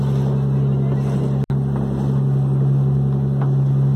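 Fishing boat's engine running with a steady low hum, cutting out for an instant partway through.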